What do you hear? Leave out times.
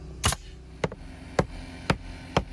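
Pneumatic nail gun firing nails into the wooden seawall boards.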